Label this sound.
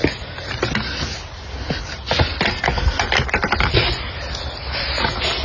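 footsteps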